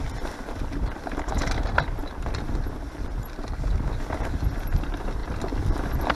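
Mountain bike rattling and thudding irregularly over bumpy grass singletrack at speed, over a steady low rumble of wind and tyre noise, with a few short sharp clicks about one and a half seconds in and near the end.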